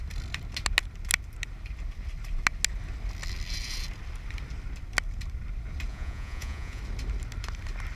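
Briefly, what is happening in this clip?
A fishing boat at sea.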